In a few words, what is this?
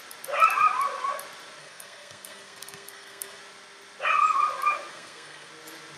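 dog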